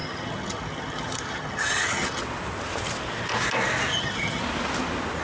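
A crow gives a single harsh caw about one and a half seconds in. A little over a second later come two sharp knocks close together, the loudest sounds.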